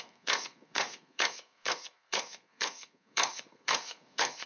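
Ridgid pneumatic framing nailer firing in bump-fire mode, driving 3-inch coated nails into a 2x6: about ten sharp shots at an even pace of roughly two a second.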